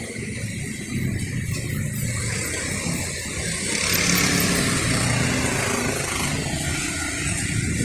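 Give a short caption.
Street traffic: motor vehicle engines running and revving close by, their pitch shifting throughout.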